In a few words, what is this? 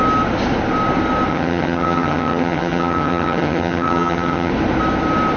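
reversing beeper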